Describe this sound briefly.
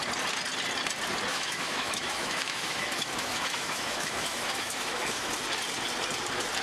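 International 428 small square baler running behind a John Deere Model B tractor: a steady, dense mechanical clatter from the baler's moving parts over the tractor's two-cylinder engine running.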